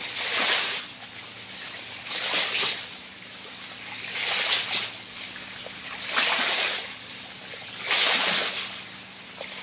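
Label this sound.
water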